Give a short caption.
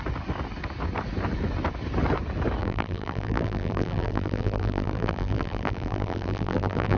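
Strong wind buffeting the microphone over the steady rumble of a moving vehicle, with many small knocks and rattles throughout.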